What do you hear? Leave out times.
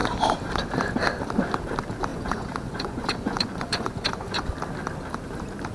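Shetland pony trotting in harness, drawing a driving carriage.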